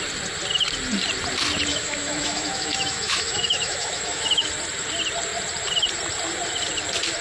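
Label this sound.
fruit peeling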